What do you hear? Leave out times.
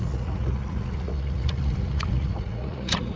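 Boat engine running with a steady low hum. Over it come a few sharp clicks.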